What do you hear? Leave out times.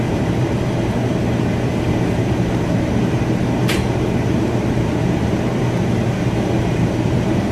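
Steady low hum of scanning-electron-microscope and cleanroom air-handling equipment.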